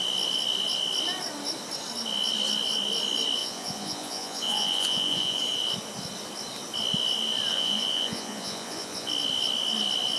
Crickets at night (1)
Crickets at night.
Location: Nono, Cordoba, Argentina.